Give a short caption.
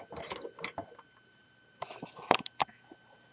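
Handling noise: light plastic clicks and rustles in three short clusters.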